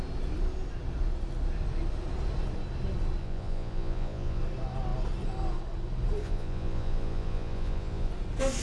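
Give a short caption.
Interior of a 2015 Gillig Advantage transit bus under way: a steady engine and drivetrain drone with road rumble, its pitch shifting as the bus speeds up and slows, and a faint high whine that comes and goes.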